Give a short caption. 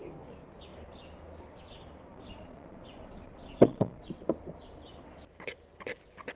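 A spoon knocking and scraping against a plastic bowl while minced meat and chopped herbs are stirred together: irregular clicks and knocks.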